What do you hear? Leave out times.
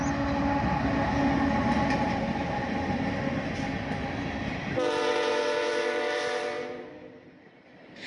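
BNSF diesel locomotive drawing a track geometry car approaching and passing close by, its engine and wheels rumbling louder to a peak.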